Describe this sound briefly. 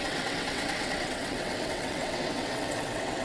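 HO scale model diesel switchers pulling log cars, with a steady diesel engine sound.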